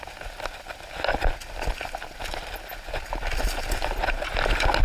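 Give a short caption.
Irregular rattling, clicking and knocking with a steady wind rumble on the microphone, as of riding along a rough trail, with a few sharper knocks standing out.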